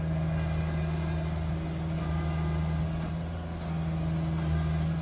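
Combine harvester's diesel engine running steadily with a low, even hum while the machine is bogged down in mud and cannot move.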